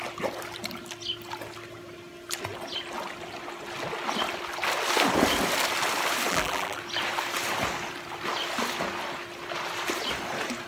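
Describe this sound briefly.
Water splashing and trickling from a person swimming in a pool, irregular strokes and kicks breaking the surface.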